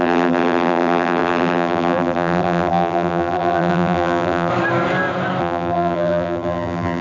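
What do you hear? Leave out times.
A pack of Ford Focus midget race cars running on a dirt oval: several four-cylinder engines revving together, their pitch rising and falling as they go through the turns.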